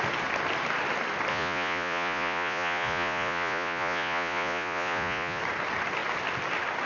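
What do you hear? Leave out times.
Audience applauding steadily as the performers come on stage.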